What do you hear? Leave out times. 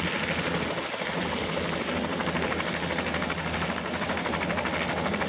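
Bell 206B3 JetRanger helicopter lifting off and moving away in a low hover: the steady high whine of its Allison 250 turboshaft over the noise of the main and tail rotors.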